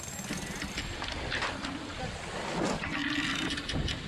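Wind buffeting the microphone on a sailboat under way, with water rushing along the hull. About halfway through the rush grows louder, with scattered knocks and a brief voice.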